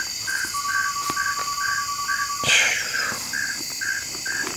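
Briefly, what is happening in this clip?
Evening insect chorus.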